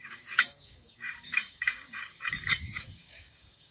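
Metal clinks and light scraping as a steel segmented diamond cutting blade is handled and seated onto an angle grinder's spindle, about a dozen small knocks with brief ringing, the sharpest clink about half a second in.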